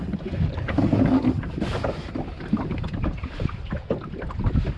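Irregular knocks and clatter of handling and gear inside a wooden rowing boat, with wind buffeting the microphone.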